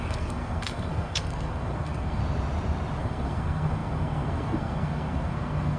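Steady low outdoor rumble and hum, like distant traffic, with a faint steady tone coming in about halfway. A couple of light clicks fall in the first two seconds.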